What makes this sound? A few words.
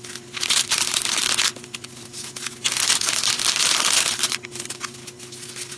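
packaging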